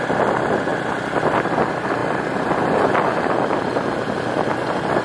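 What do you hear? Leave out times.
Engine of an off-road vehicle running as it drives slowly along a gravel road, mixed with steady tyre-on-gravel and rattling noise.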